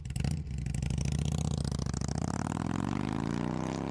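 Harley-Davidson V-twin motorcycle engine revving. It swells about half a second in, then its pitch climbs steadily through the last two seconds.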